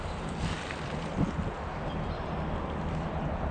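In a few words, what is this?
wind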